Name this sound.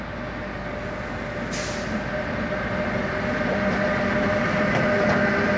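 train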